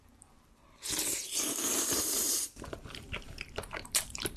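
Close-miked noodle slurping: a mouthful of flat pasta noodles in meat sauce sucked in with a long loud slurp about a second in, then wet smacking and clicks, and a second slurp starting near the end.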